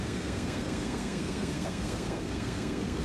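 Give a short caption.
Freight train of refrigerated-container wagons rolling past close by, a steady loud rumble of wheels on rail with occasional faint clacks, echoing under the station roof.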